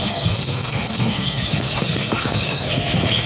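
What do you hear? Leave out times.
Birds calling in open countryside.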